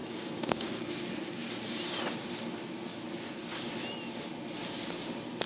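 Steady rubbing and scratching noise, with a sharp click about half a second in and another near the end, and a few faint short chirps.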